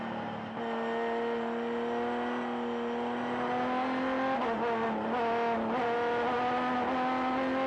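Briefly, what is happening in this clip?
Engine of a V6 racing pickup truck heard from inside the cockpit at racing speed.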